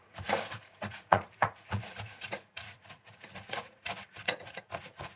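Silicone spatula pressing and patting a buttered chocolate-biscuit crumb base into a metal springform pan: a run of short, irregular taps and scrapes, a few a second.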